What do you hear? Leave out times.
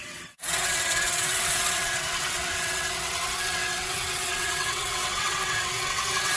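Steady whine and gear hiss of a toy RC excavator's small electric motors as it works its arm and bucket.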